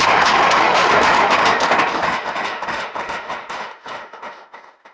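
Audience applauding, fading away over about five seconds.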